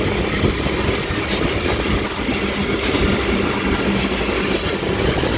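Freight train of covered hopper wagons rolling past: a steady rumble of steel wheels on the rails with a dense, rapid clatter.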